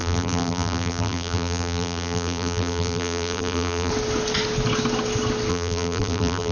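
Two seven-week-old Newfoundland puppies wrestling on a vinyl floor: irregular scuffling, bumping and mouthing noises with scattered clicks. A steady hum runs underneath.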